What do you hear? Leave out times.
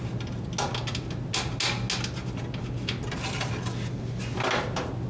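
Cordless driver spinning screws into the dryer's sheet-metal base to secure the motor plate: short bursts of motor whine.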